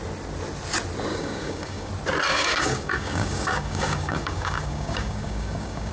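Hands handling a small die-cast model car and paint things on a wooden tabletop: a brief scraping rattle about two and a half seconds in, then a run of light clicks and taps.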